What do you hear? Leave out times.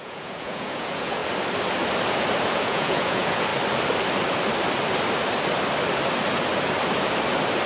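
Rushing water of a rocky river and its small waterfalls, a steady rush of noise.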